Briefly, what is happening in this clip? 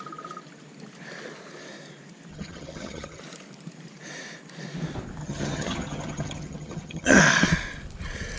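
Water and wind noise around a fishing kayak.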